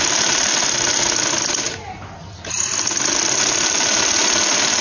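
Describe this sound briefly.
Domestic sewing machine running fast as it stitches a seam.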